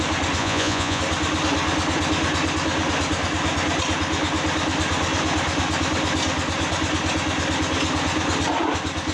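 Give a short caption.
Concrete pan mixer running steadily with a fast, even mechanical pulse, churning a batako mix of sand, cement and coral-stone waste.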